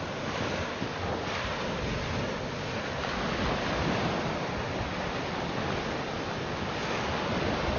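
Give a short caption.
Sea surf breaking and washing up a sandy beach.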